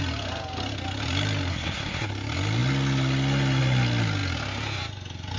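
Rock-crawling buggy's engine revving in bursts as it climbs over boulders: a short blip near the start, another about one and a half seconds in, then a longer rev about three seconds in, dropping back to idle between.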